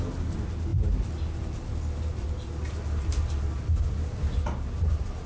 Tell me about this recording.
greenhouse, Estonian talk, insects buzzing